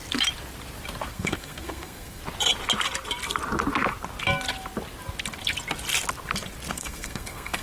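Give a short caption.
Water poured from a plastic bottle, splashing and trickling over vegetables and a plate being rinsed, with clicks and crinkles of the plastic bottle being handled.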